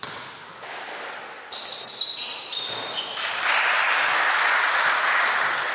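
A basketball bouncing on the gym floor, then sneakers squeaking on the court in a run of short high squeals as the players move. From about three seconds in, a loud, steady rush of noise takes over.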